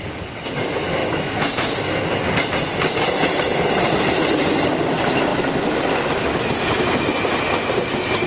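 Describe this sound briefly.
Yellow Seibu Shinjuku Line electric commuter train passing close by, its wheels clacking over the rails.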